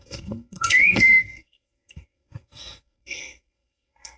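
Knocks and rustle of a phone being handled and set in place, with a brief high squeak about a second in, then a few faint soft sounds of eating.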